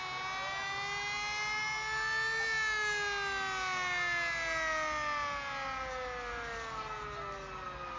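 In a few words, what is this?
siren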